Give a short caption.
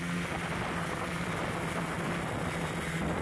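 Multirotor drone's motors and propellers humming steadily in flight, picked up by the camera it carries.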